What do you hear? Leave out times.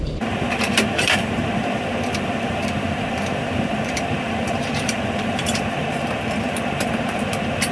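Scattered metal clicks and clanks from setting up a Powermatic wood lathe: the chuck, tailstock and tool rest being moved and locked, over a steady hum.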